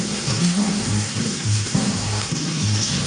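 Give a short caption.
Chopped onion sizzling in hot olive oil and butter in a nonstick frying pan.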